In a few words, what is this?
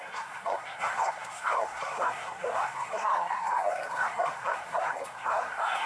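dog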